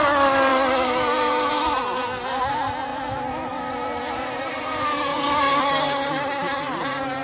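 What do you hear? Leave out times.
Several radio-controlled model racing hydroplanes running at full speed, their engines giving a high-revving, pitched note that wavers up and down as the boats work round the course.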